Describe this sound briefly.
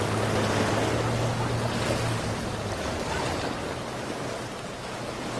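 Motorboat engines running at speed, including a single Yamaha 70 outboard on a Robalo center console, over the rush of hull spray and wind on the microphone.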